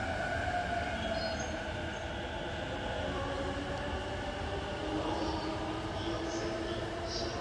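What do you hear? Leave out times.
Electric commuter train moving at the platform, with the motor whine slowly shifting in pitch over a steady rumble.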